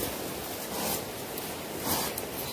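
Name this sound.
knife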